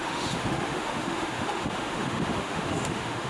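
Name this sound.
bicycle ride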